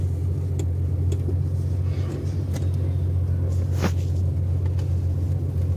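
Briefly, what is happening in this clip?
Car on the move: a steady low rumble of engine and road noise.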